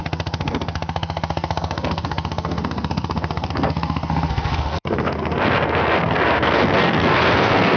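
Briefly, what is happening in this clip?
Royal Enfield single-cylinder motorcycle engine running under way, its pitch shifting a few times as the speed changes.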